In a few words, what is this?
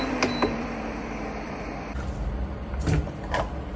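induction cooktop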